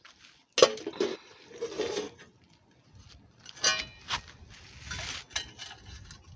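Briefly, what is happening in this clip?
Metal pans and a flat metal shovel knocking and scraping together on the fire's coals and ash: a row of separate clanks and scrapes.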